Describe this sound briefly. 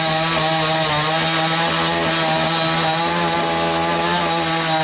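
Pinkway 63cc two-stroke chainsaw revving up and cutting through a log at full throttle, its engine note steady under load.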